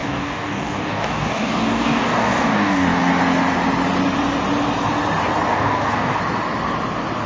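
Road traffic noise: a steady hum of vehicle engines and tyres that swells slightly about three seconds in, with a low engine tone that shifts in pitch.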